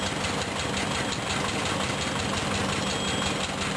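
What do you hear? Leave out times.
Diesel engine of a Sany SR150C hydraulic rotary piling rig running steadily at idle, an even fast chugging with a steady low hum.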